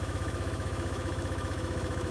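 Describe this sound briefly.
A vehicle engine idling steadily, with an even low throb.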